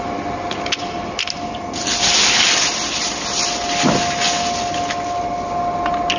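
Steel balls and plastic spacer blocks clicking against one another as they are pushed by hand into the raceway of a slewing ring bearing. About one and a half seconds in there is a burst of rustling lasting a couple of seconds, and a steady hum runs underneath.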